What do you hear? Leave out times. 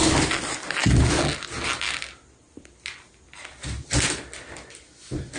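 Irregular footsteps scuffing and crackling over dry leaves and broken wooden debris.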